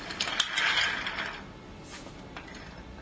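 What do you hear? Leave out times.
Plastic mechanism of a toy train set clattering and ratcheting in irregular bursts.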